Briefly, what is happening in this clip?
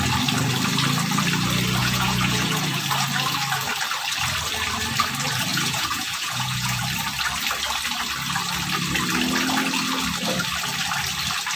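Water from a terrace wall fountain trickling and splashing steadily as it runs down a grooved stone panel and falls into a small pond.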